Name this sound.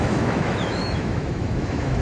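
surf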